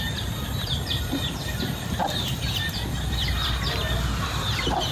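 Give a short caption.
Chickens clucking and chirping, with many short, high chirps repeating throughout over a faint low rumble.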